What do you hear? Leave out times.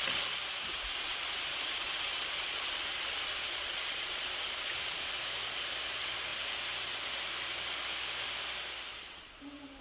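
A frying pan with garlic and onion sizzling softly under a few wooden-spoon knocks.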